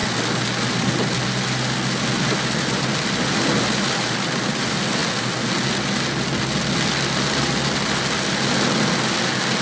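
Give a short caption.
Rain hitting the windscreen and body of a moving car, heard from inside the car as a steady hiss, with the car's low engine and road hum underneath.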